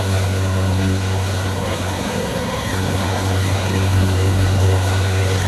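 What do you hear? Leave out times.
Kubota DC70 Plus combine harvester's diesel engine running steadily under load with a strong low hum, as the machine cuts and threshes flattened (lodged) rice.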